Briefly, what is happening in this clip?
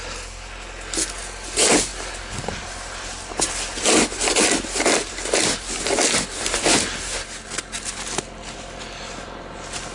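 Snow shovel scraping and cutting into deep, packed snow in a series of strokes.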